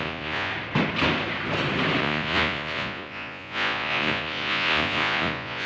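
Plastic water containers being loaded into a truck's metal cargo box: hollow knocks as they are set down and stacked, over a steady scraping and sliding noise.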